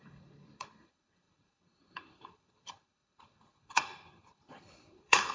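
Light clicks and knocks of a power cord, plug and plastic power strip being handled as the plug is pushed into the socket. They come scattered and separate, the loudest knock a little over four and a half seconds in.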